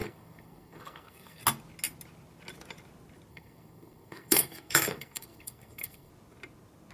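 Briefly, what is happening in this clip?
Stainless steel wheel spokes clinking and ticking against each other and the hub as they are swung into place while a spoked wheel is laced. Scattered light metallic clicks.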